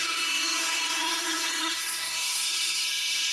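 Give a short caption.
Flex cordless oscillating multi-tool running at speed with its blade cutting into a wooden log: a loud, steady high buzz with many overtones, faltering briefly a few times before picking up again.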